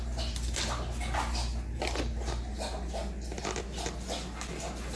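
Dogs moving about close by: faint scattered clicks and scuffs over a steady low hum, with one sharper click about a second in.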